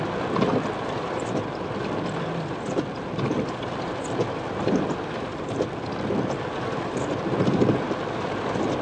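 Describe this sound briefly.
Heavy rain hitting a car's roof and windshield, heard from inside the car: a steady wash of noise packed with dense, irregular drop strikes.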